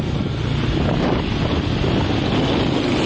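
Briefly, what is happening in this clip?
Motorcycle running at road speed, heard from the pillion seat: a steady low engine hum under wind buffeting the microphone.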